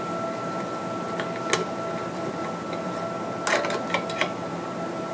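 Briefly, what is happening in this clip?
Handle puller clicking against a chrome bathtub faucet handle as its screw is turned to draw the handle off.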